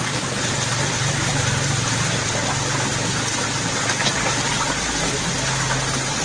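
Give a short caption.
Water pouring and splashing steadily into a koi pond from an inflow spout.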